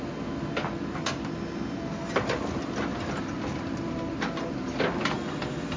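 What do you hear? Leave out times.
JCB 3DX backhoe loader's diesel engine running steadily while the backhoe digs soil, with scattered sharp clanks and knocks from the bucket and arm.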